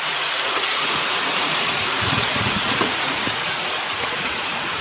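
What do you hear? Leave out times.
Bemo model trains running on the layout's track: a steady whirring rumble of motors and wheels with rapid clicking over the rail joints.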